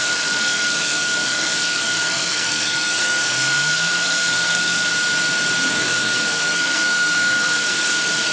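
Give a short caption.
Hammer striking what looks like a chisel held on a steel lawnmower blade on an anvil.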